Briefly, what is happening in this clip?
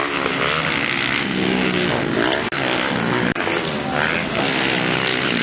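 Motocross dirt-bike engines racing, their pitch repeatedly rising and falling with throttle and gear changes.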